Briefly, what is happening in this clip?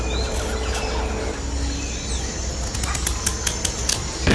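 Knife peeling a raw potato by hand.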